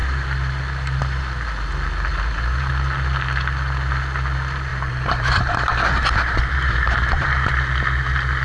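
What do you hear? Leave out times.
Off-road vehicle's engine running as it drives along a muddy dirt track, its low hum stepping up and down in pitch several times as the engine speed changes.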